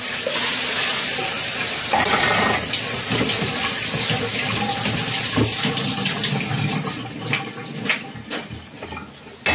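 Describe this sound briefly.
Kitchen tap running into a stainless steel pot of cut raw potato fries as they are rinsed to wash off their surface starch. A few knocks and clanks of the pot come first.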